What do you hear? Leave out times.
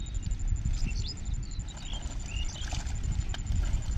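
Water and mud sloshing and water hyacinth leaves rustling as a man wades and gropes by hand through a weed-choked shallow pond, an uneven low churning with a few sharp crackles of stems. Short high chirps sound now and then over it.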